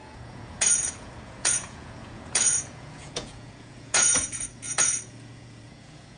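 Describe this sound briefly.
Footsteps.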